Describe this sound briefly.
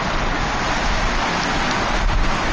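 Surf from small whitecapped waves washing on a cobble beach, a steady rushing hiss that swells and fades.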